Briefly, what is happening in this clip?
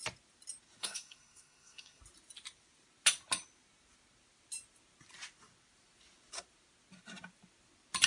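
Scattered light clicks and taps of a metal pizza-cutter wheel and fingers working rolled dough on a stone countertop. About a dozen come at uneven intervals.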